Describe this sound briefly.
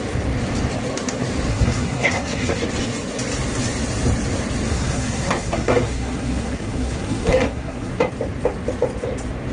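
Food sizzling in a nonstick frying pan over a gas burner as a wooden spatula stirs and scrapes.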